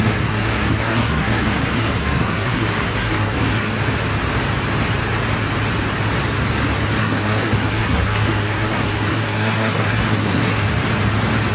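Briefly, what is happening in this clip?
Air bike's fan wheel whooshing steadily as it is pedalled hard, a loud even rush of air over a low hum.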